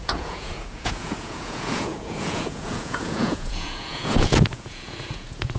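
Handling noise inside a van's cabin: soft rustles and light knocks, with a louder double knock about four seconds in.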